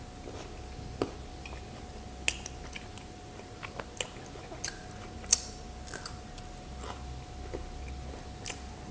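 Close-miked mouth sounds of a person chewing Maharashtrian poha topped with crunchy sev and peanuts: scattered soft crunches and wet mouth clicks, about a dozen in all. The loudest is a sharp crunch about five and a half seconds in, as a green chili is bitten.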